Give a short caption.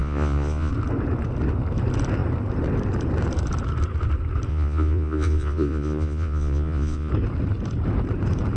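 Mountain bike ridden over a gravel and dirt track: steady wind rumble on the camera microphone, with tyres crunching on loose stones and frequent small knocks and rattles from the bike over bumps.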